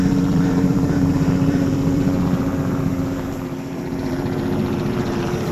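Helicopter passing overhead at a distance: a steady drone of engine and rotor that eases off briefly about three and a half seconds in, then returns.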